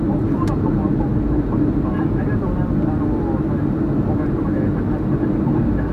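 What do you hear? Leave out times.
Steady road and engine noise inside a moving car's cabin, with a car radio playing faintly underneath.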